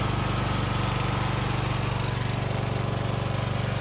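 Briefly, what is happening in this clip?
MTD Yard-Man lawn tractor's 15.5 hp Briggs & Stratton engine running steadily at a constant speed, running well.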